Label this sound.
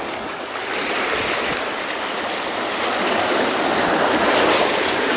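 waves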